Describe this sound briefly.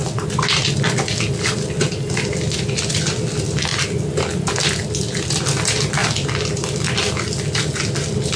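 Wet, soapy hands squeezing and rubbing a bar of Dove soap into thick lather, making faint, irregular squishing and crackling of foam. A steady low hum runs underneath.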